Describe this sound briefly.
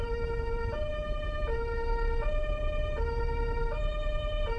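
Two-tone emergency siren (German Martinshorn) sounding without a break, stepping back and forth between a high and a low tone in a steady cycle. It is heard from inside the vehicle, over a steady engine and road rumble.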